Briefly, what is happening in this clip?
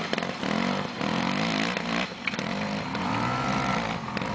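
Trials motorcycle engines revving up and down in short bursts, the pitch rising and falling over and over as the bikes pick their way over rocks.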